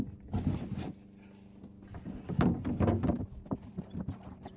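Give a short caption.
Irregular knocks and clunks from a wooden Mirror dinghy's hull and fittings as gear is handled aboard.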